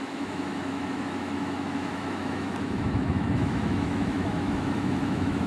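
Motor grader's diesel engine running steadily, slowly getting louder, with a heavier low rumble from about two and a half seconds in.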